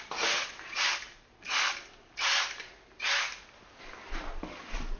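Trigger spray bottle of ceramic coating pumped about six times in quick succession, each squeeze a short hiss. Near the end come a few sharp knocks and rubbing sounds.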